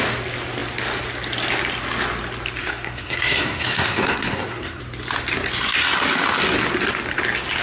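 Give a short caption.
Irregular rustling, clicks and soft knocks of equipment being handled and unpacked, including plastic wrapping.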